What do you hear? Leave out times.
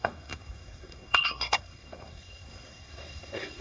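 Scattered clicks and clinks of utensils against dishes.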